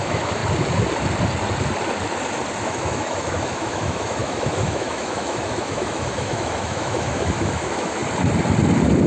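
Shallow mountain creek rushing and splashing over rocks and stones, a steady wash of water that grows louder near the end.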